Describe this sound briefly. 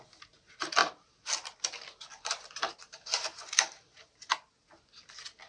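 Hands handling art supplies on a tabletop: paper sliding and rubbing, sticks of soft pastel clicking against each other and their tins, and a hinged plastic storage case being opened. The sounds come in short, separate bursts of rustling and clicking.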